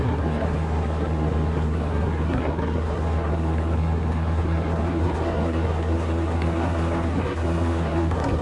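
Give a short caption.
Motorcycle engine running at road speed, with wind noise on the microphone.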